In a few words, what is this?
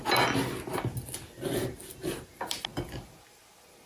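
knife scraping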